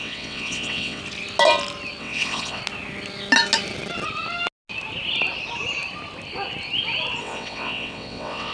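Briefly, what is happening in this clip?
Birds chirping continuously in the background.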